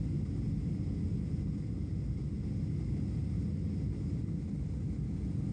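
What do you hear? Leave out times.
Steady cabin noise of a Southwest Boeing 737 on its descent, heard from a window seat: an even, deep rush of jet engines and airflow with a faint high whine.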